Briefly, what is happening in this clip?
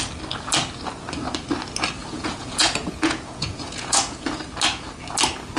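Close-miked eating sounds: chewing and wet mouth noises on braised pig's trotters and noodles, with many sharp clicks of metal utensils against the bowl and tray.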